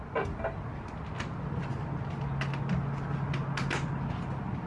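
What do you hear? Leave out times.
Scattered light clicks and taps of tableware on a glass table: a glass bottle set down and a plastic takeaway bowl's lid handled and pulled off, over a steady low hum.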